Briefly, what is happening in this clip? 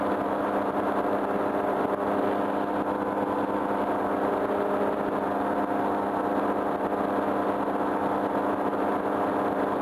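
Tandem paramotor trike's engine and propeller running steadily in flight, a constant, even drone close to the microphone.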